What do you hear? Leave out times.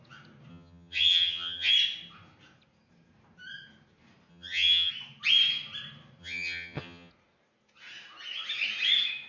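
Cockatiel chicks giving rasping begging calls in repeated short bursts while their mother feeds them by regurgitation.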